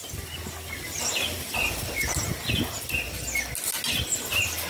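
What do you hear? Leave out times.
Small birds chirping.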